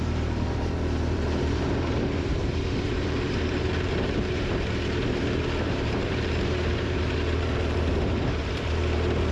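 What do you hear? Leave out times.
TVS Jupiter scooter engine running steadily while riding, mixed with a constant rush of wind and road noise.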